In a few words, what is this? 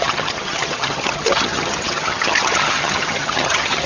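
water lapping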